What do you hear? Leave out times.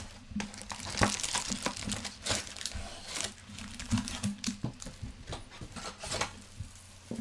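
A cardboard trading-card hobby box being opened by hand and its stack of foil card packs pulled out and set down: crinkling and rustling of wrapper and packs, with scattered light taps and clicks.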